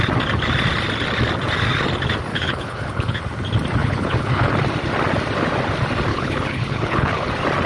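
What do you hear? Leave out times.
Motorcycle riding along a road: steady wind rushing over the microphone, with the engine running underneath.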